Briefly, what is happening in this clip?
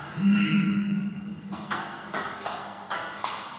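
Table tennis rally: the ball clicks off the bats and the table in quick succession.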